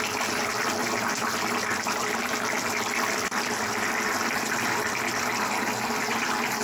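Thin ridge gourd and potato curry bubbling at a simmer in a kadai: a steady watery bubbling full of fine crackles, starting abruptly just after the start.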